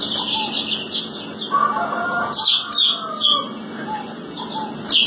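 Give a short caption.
Domestic chicks peeping: many short, high-pitched peeps in quick succession.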